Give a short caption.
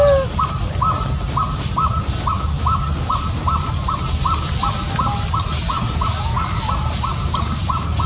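Forest background sound.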